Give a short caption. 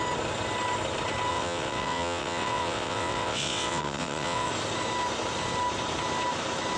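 A dump truck's reversing alarm beeping steadily in a regular series as the truck backs up, over the constant sound of its engine running.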